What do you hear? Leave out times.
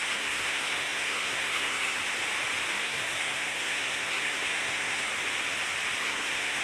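Mountain stream rushing over rocks and small cascades: a steady, even hiss of flowing water.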